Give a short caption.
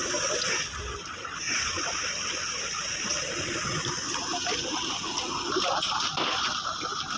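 Steady hiss of light drizzle falling on the wet work site.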